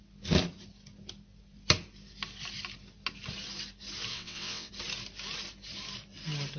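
Dot matrix printer's print-head carriage slid by hand along its guide rod: two sharp clicks, then a rough scraping rub that runs on for several seconds. This is the scraping noise that the technician hoped the oil would cure; he puts it down to dirt in the carriage and parts that seem worn.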